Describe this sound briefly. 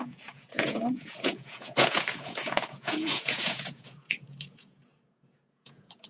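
Indistinct, muffled talking mixed with crackly rustling and sharp clicks.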